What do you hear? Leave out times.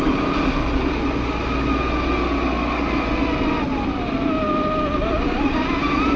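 Electric motor and gear drive of a 1/10-scale RC4WD Desert Runner scale truck whining under throttle. The pitch dips and climbs back again several times as the throttle is eased off and reapplied, over a steady lower hum.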